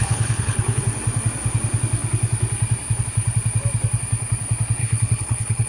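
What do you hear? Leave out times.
Motorcycle engine idling close by.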